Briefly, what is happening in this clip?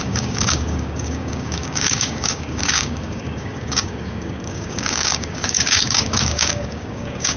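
Weilong GTS2 3x3 speedcube being turned rapidly during a timed solve.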